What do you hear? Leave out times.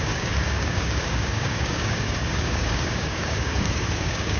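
Pigeons bathing in a shallow puddle, a continuous patter of small splashes and wing flutters in the water, over a steady low rumble.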